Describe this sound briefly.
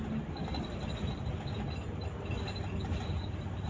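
Steady engine drone and road rumble inside a moving intercity bus.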